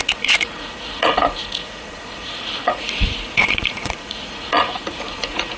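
Thumb-pump oil can clicking as oil is squirted into a bore in a cast-iron lathe apron, mixed with light knocks of small steel parts being handled. The clicks come singly and in short runs, the sharpest one about three-quarters of the way through.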